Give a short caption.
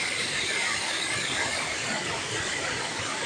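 River water rushing steadily over a concrete weir spillway and churning into white foam below it.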